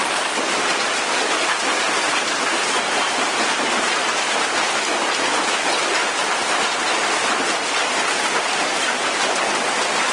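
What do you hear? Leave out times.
Heavy hail storm with hail and rain pelting down steadily, a dense hiss full of fine ticks from hailstones striking roofs, cars and pavement.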